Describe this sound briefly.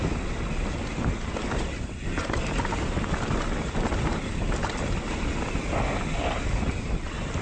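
Wind buffeting the microphone and mountain bike tyres rolling fast over a dirt singletrack, with scattered knocks and rattles from the bike.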